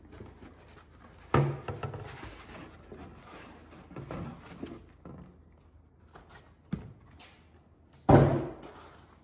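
A foam-packed parts kit being unpacked from a cardboard box: foam trays and bundled wiring rustle as they are handled. Two sudden thumps stand out, one about one and a half seconds in and a louder one about eight seconds in.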